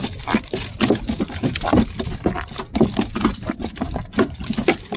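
Rapid, irregular taps and knocks as a freshly caught fish and the fishing tackle are handled aboard a plastic kayak.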